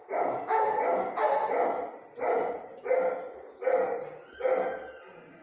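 A dog barking repeatedly, about one bark every half second to a second.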